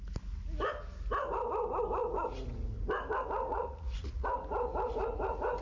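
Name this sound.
dog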